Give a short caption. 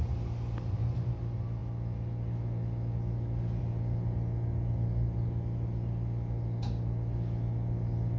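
Steady hum inside a New Flyer XE60 battery-electric articulated bus, made up of several steady low tones from the bus's onboard equipment, with a few faint clicks.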